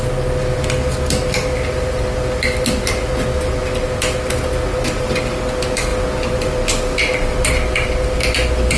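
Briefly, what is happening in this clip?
Small plastic CCFL lamp connectors being pushed onto their sockets on an LCD TV's backlight inverter board: faint, irregular clicks and taps over a faint steady hum.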